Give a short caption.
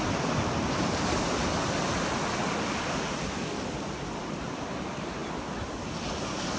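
Ocean surf breaking on a sandy beach, a steady wash that swells and fades as each wave comes in, with wind buffeting the microphone.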